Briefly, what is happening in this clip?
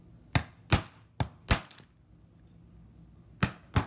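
Hammer driving nails through a wooden crossbar into wooden easel legs.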